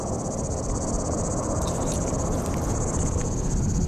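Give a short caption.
Crickets chirping steadily at night.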